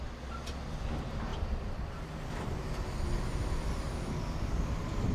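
Truck engine running with passing street traffic: a low, steady rumble, with a few faint clicks.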